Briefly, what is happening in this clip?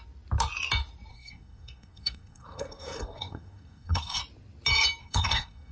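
A metal spoon clinks and scrapes against a ceramic bowl as the last of a coconut-milk dessert with sticky rice is scooped up, with close-up chewing and mouth sounds between the clinks. There is one dull, low knock later on.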